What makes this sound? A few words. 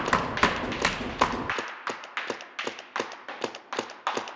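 paintball marker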